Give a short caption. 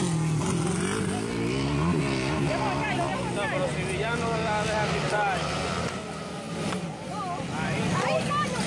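Several motocross dirt bikes racing past, their engines revving up and falling back again and again as the riders work through the gears around the track.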